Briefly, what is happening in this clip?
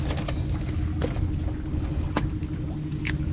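A small engine running steadily at an even pitch, with a few light clicks and taps over it.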